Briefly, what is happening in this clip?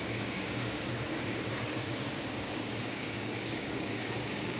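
Märklin H0 model trains running on the layout: a steady mechanical running noise of small locomotive motors and wheels on the track, with a faint low hum.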